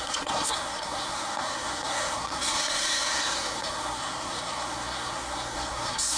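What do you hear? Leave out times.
Tennis ball struck by rackets in a rally.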